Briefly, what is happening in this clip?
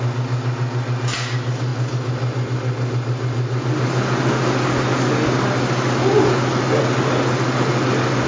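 35mm carbon-arc film projector running: a steady low hum with a fast, even flutter from the mechanism.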